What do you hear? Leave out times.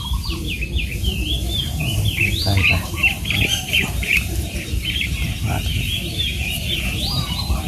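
Small birds chirping continuously, many quick high chirps overlapping, with a few lower calls now and then.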